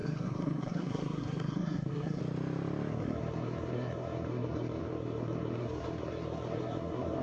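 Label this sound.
scooter engine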